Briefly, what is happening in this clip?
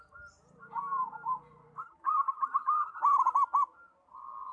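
Zebra dove cooing.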